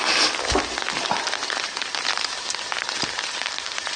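Light rain pattering: many irregular drops ticking close by. A brief rustle at the start and a soft low thud under a second in.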